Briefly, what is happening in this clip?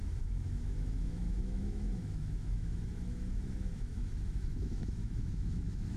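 A car driving, with wind rushing over the microphone and a steady low rumble of engine and road noise.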